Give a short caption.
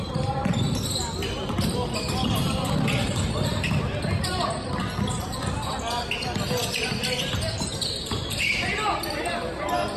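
Basketball game in a large gym: a ball bouncing on the hardwood floor, sneakers squeaking, and players calling out, all echoing in the hall.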